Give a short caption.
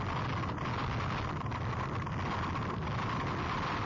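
Loud, steady rush of wind and vibration on the camera's microphone as a mountain bike descends a gravel forest track, with faint clicks and rattles from the bike over the stones.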